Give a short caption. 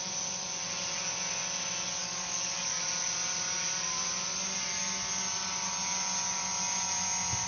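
QAV500 quadcopter's electric motors and propellers humming steadily as it hovers in GPS hold, a stack of even, steady tones.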